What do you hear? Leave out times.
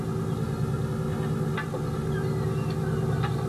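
Fishing boat's engine running steadily.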